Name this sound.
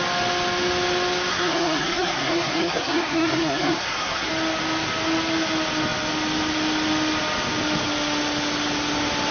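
RC plane motor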